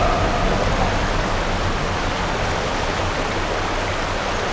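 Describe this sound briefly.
Steady flowing river water.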